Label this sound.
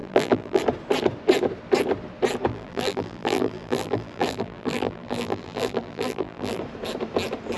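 ratchet wrench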